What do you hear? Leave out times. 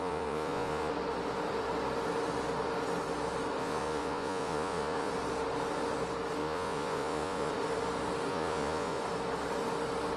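Steady hum of an electric motor in an airbrush spray-booth setup: one strong, even tone over a low throb that pulses regularly.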